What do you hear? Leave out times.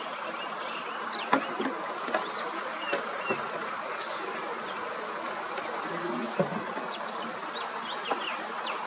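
Steady, high-pitched drone of a roadside insect chorus, unbroken throughout.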